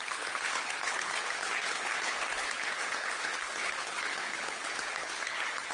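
An audience applauding: many hands clapping at a steady level.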